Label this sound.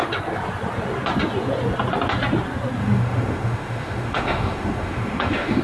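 clicks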